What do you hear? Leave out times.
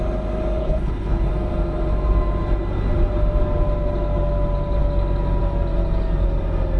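1995 New Flyer D40LF diesel transit bus under way: a steady low engine rumble with a whine that holds its pitch.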